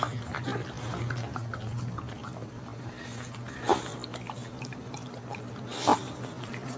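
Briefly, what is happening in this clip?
Boxer mother dog licking her newborn puppies: a run of small wet licking and smacking sounds.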